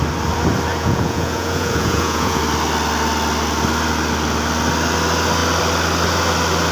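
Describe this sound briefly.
Engine of a homemade farm truck running steadily.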